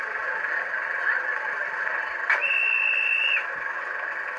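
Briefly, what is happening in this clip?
LokSound V4 sound decoder in a model Class 22 diesel locomotive playing the standing engine's idle through its small speaker, a steady tinny rumble.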